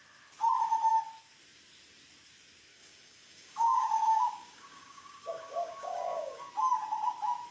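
Caged zebra doves (perkutut) cooing: phrases of low rolling coos that step up to a higher held note, in two bursts with a pause of about two seconds between them. A thin steady whistle-like tone runs under the second half.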